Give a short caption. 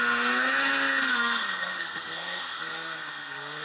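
Snowmobile engine running under throttle, its pitch swinging up and down.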